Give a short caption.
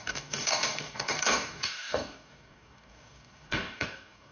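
Wire whisk beating a thin liquid mixture in a stainless steel saucepan, with rapid clinks and scrapes of the wires against the metal sides.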